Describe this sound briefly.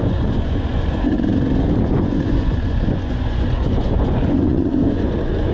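Dirt bike engine heard from the rider's own bike while trail riding.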